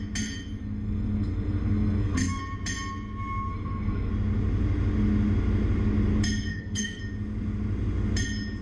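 Steady drone and hum of a ship's engine-room machinery, heard from inside the main engine's crankcase. Four pairs of sharp metallic clinks ring briefly over it, the two clinks of each pair about half a second apart.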